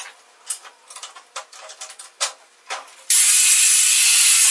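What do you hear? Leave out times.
Stick (arc) welding with E6011 rods on AC.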